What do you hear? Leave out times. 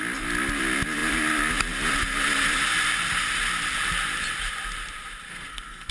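Motocross bike engine being raced, heard from the rider's helmet: it revs up hard and eases off in repeated surges, pitch rising and falling through the gears.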